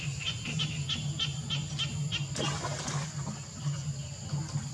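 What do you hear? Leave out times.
A young monkey jumping from a rock into shallow floodwater.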